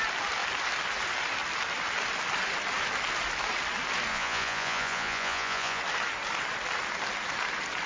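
Large concert-hall audience applauding steadily with dense, even clapping.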